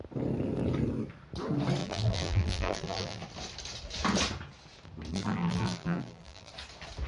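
Yorkshire terriers vocalizing in play over toys: low growling and whining in several rough bouts of about a second each, with one short sharper sound about four seconds in.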